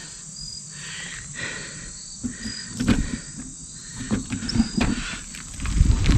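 A cyclist breathing hard to catch his breath after a steep climb, in soft breaths about once a second, with faint short high chirps repeating in the background. About five seconds in, a loud low rumble of wind or movement on the microphone takes over.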